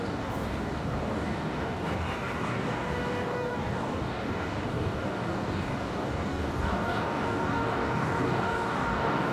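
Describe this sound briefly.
Emergency vehicle siren wailing.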